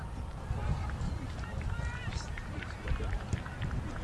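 Wind buffeting the camera microphone as a heavy low rumble, with faint distant shouts and calls from players.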